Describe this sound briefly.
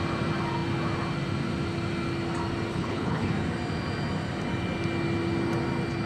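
Window-cleaning robot's suction fan running steadily with a constant whir and hum as the robot crawls over the glass pane.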